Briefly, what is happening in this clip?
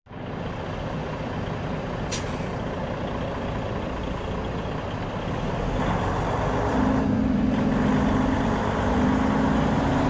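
Freightliner Cascadia semi truck under way: a steady heavy-engine drone over loud road noise. It begins abruptly.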